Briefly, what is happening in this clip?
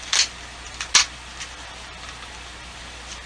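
A few sharp plastic clicks and crackles.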